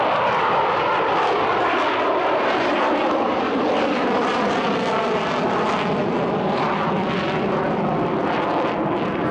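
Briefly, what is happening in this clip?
Twin turbofan engines of a Sukhoi Su-57 fighter in a display flight, loud and continuous.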